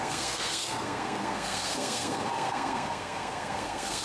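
A blade being sharpened in strokes across sandpaper on a strop, each stroke a rasping hiss. There are three strokes, the last starting near the end after a pause.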